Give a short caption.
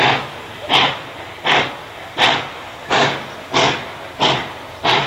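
Steam locomotive working hard under heavy smoke.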